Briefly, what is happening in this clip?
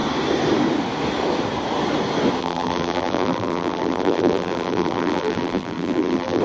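Steady rush of road traffic and wind noise during a bicycle ride along a roadside bike lane.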